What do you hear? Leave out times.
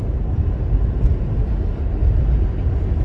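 Road noise of a vehicle driving, heard from inside the cab: a steady low rumble of engine and tyres. Late on, the engine note gets louder and takes on a clear pitch.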